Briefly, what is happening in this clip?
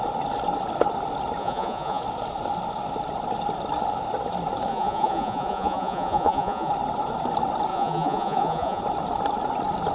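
Underwater ambience in a strong current: a steady rush of moving water on the camera housing.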